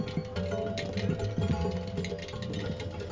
Henrick de Keijzerplein, Amsterdam, Nederland - Geluids-speelobject/ Sound Playobject
(description in English below)
Dit speelobject heeft een hoop tumult in de wijk veroorzaakt. Het geluid ontstaat doordat een balletje tegen platen aanslaat in een ronddraaiende schijf. Een aantal buurtbewoners vond het geluid te hard en heeft erop gestaan dat het geluid gedempt zou worden. Dit is gebeurd in de vorm van een balletje dat minder geluid maakt.
This play object has caused a lot of uproar in the district. The sound comes from a ball that strikes against plates in a rotating disk. Some residents found the sound too loud and insisted that the sound would be muffled. This is done in the form of a ball that makes less noise.